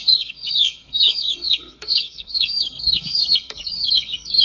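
A brooder full of baby chicks peeping continuously: many high chirps overlapping, several a second, each falling in pitch.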